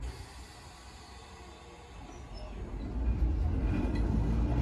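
Rumble of a vintage tram running on the track. It starts abruptly and grows louder over the last couple of seconds.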